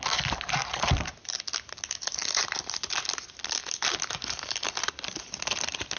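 Foil wrapper of a Fleer Showcase hockey card pack being torn open and crinkled by hand, with a dull thump about a second in.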